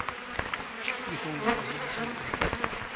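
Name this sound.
honeybees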